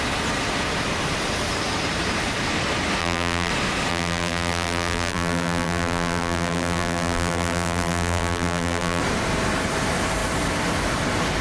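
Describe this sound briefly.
Steady, loud jet noise from the Pratt & Whitney PW1100G geared turbofans of an Airbus A321neo, an even rumble and hiss with no clear rise or fall.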